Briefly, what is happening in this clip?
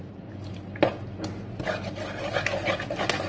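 A utensil clinking and knocking against a mixing bowl, with a few sharp knocks.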